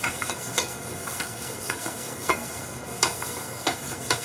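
A paper towel rubbed over an oiled non-stick frying pan in short, irregular wiping strokes, with scattered light scuffs and clicks.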